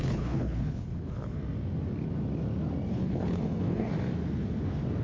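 Several small-displacement motorcycles riding together at low speed, their engines running continuously with the pitch rising and falling as the riders work the throttle.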